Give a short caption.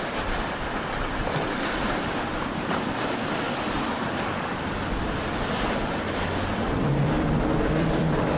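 Wind and water noise.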